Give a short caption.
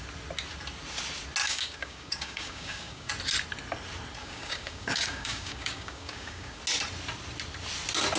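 Irregular light metallic clicks and clinks of hand-work at a BSA A70 Lightning's engine casing as stator wires with bullet connectors are fed through the hole beside the gearbox.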